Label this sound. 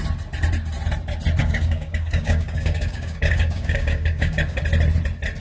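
car engine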